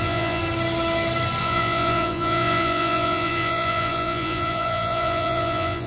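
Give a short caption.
Biesse Skill CNC router's spindle running with a steady high whine of several pitches over a hiss, while the machine head moves over the table.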